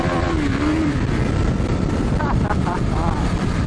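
KTM 390 Duke's single-cylinder engine cruising steadily at about 60 km/h, with a constant rush of wind on the camera microphone. A drawn-out voice is heard in the first second, and short shouts about two and a half seconds in.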